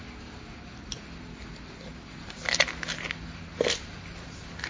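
A few short crunches and crackles, starting about two seconds in; the loudest comes near the end.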